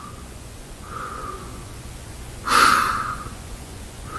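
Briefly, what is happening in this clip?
A man breathing slowly and evenly through his mouth while at rest.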